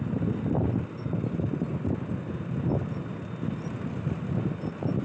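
Combine harvester running close by: a steady mechanical rumble with dense, irregular rattling.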